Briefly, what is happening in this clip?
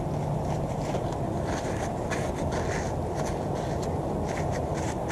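Brown paper napkin rustling and crinkling as greasy fingers are wiped.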